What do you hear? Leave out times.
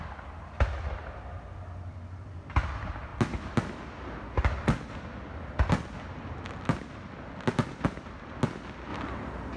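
Aerial fireworks shells bursting overhead: a string of sharp bangs, each trailing off in an echo.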